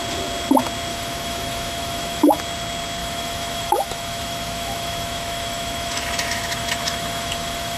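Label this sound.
water drops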